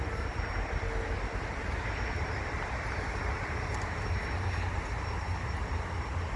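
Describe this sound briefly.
Double-stack container well cars of a freight train rolling slowly past: a steady rumble and clatter of wheels on the rails.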